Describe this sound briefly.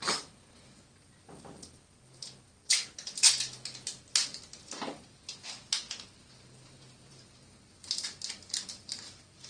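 Irregular clicks, taps and light rattles of hands handling a disassembled LED TV: its metal-backed panel, main board and wiring.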